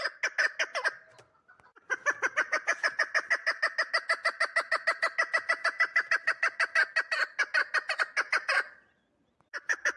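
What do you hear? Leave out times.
Chukar partridge calling.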